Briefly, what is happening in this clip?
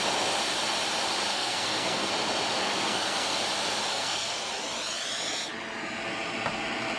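Yiktol pet grooming vacuum switched on.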